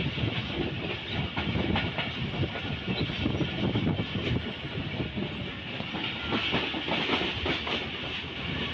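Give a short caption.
Passenger train coach running on the line, its wheels clattering over the rails in a steady stream of clicks over a loud rolling rush, heard from an open coach door.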